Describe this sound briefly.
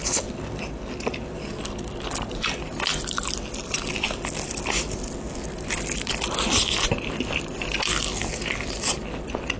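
Close-up biting and chewing of sauce-coated fried chicken lollipops: irregular crisp crunches and chewing, some crunches sharper and louder than the rest, with no talking.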